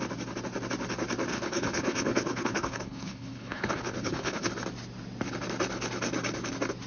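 Mechanical pencil scratching on paper in quick, short sketching strokes, with two brief pauses midway.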